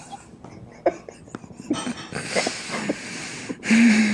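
A person making breathy mouth and throat noises with a few small clicks, then a louder breathy, voiced noise about four seconds in.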